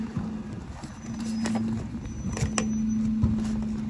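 Terberg bin lift on a Dennis Eagle refuse truck tipping a wheelie bin: a steady low hydraulic hum, broken briefly about two seconds in, with scattered knocks and clatters from the bin and its contents.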